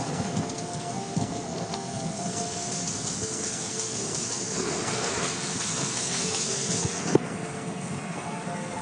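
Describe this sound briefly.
Automatic tunnel car wash heard from inside the car: water spray and cloth brushes working over the windshield and body, muffled by the glass.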